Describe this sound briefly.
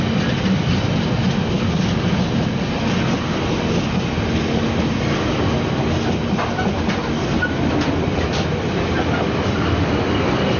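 Container wagons of a freight train rolling steadily past, with a constant rumble of wheels on rail and a clickety-clack of wheels over the rail joints.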